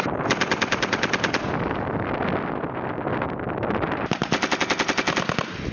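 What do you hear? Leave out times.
M240B 7.62 mm belt-fed machine gun firing three long bursts of rapid automatic fire.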